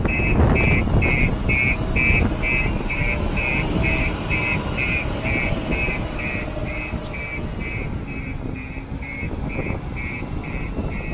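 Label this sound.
backhoe loader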